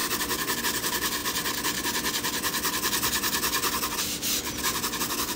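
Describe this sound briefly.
Graphite pencil rubbed back and forth on sulphite paper to blend shading: a faint, steady soft scratching.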